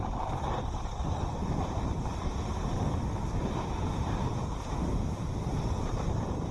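Wind buffeting the microphone of a camera on a moving dog sled: a loud, steady low rumble.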